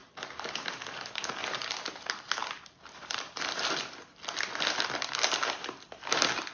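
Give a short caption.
Plastic snack bag of roasted in-shell pistachios crinkling and rustling in irregular bursts as it is handled and opened by gloved hands.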